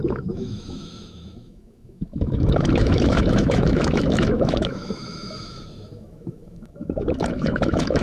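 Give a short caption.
A scuba diver breathing underwater through a regulator, heard close up.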